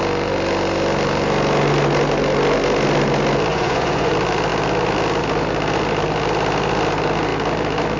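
Small electric home cotton candy machine running, its motor spinning the heated sugar head with a loud, steady whirring hum.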